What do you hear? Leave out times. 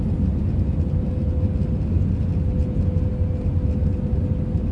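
Airbus airliner in flight: a steady, low jet-engine drone at an even level.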